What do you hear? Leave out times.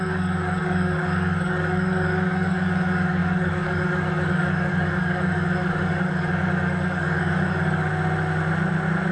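DJI Phantom quadcopter's motors and propellers humming steadily, heard from the GoPro mounted on the drone in its waterproof case. The pitch shifts slightly as the drone flies.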